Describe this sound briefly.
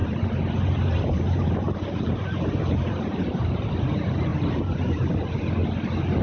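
Towing boat's engine running steadily under way, a constant low hum over the rush of churning wake water.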